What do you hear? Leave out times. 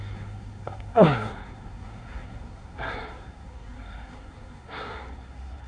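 A person breathing hard.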